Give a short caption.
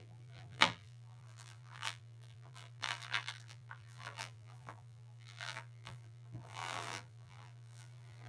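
Paper rustling and pages flipping as a spiral-bound sketchbook is handled and leafed through.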